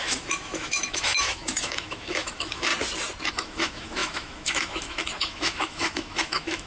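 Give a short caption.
Eating sounds: chewing of braised pork ribs and cabbage, with wooden chopsticks clicking against a ceramic bowl, in many irregular small clicks.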